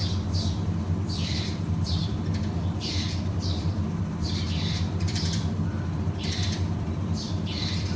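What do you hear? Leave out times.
A flock of Eurasian tree sparrows chirping.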